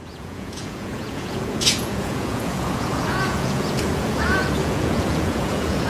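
A duck quacking three times, short calls spread over the second half, over a steady outdoor background that fades in at the start. A single sharp click about two seconds in.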